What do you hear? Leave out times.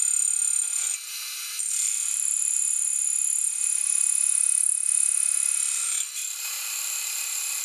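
A sharp metal clank.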